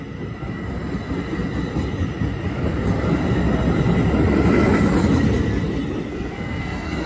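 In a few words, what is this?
train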